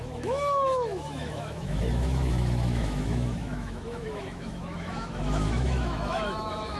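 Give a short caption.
Lamborghini Gallardo's V10 revving up and down again and again as the car spins donuts.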